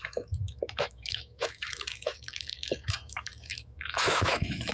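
Close-miked chewing, with wet mouth clicks and smacks, of someone eating a wrap of grilled chicken breast with garlic sauce. A short breathy hiss comes about four seconds in.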